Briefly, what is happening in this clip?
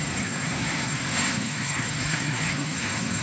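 Marine One, a Sikorsky VH-3D helicopter, running on the ground with its turbines at idle: a steady low hum under a rushing whine, with a thin high whistle held throughout.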